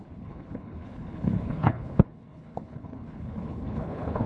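Fireworks exploding in the distance: a few sharp bangs, the loudest a pair about one and a half seconds in. Under them runs a steady low rumble that drops off after the loudest bang and slowly builds again.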